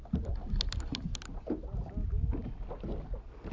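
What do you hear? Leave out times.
Wind buffeting the microphone over a steady low rumble of the boat on the water.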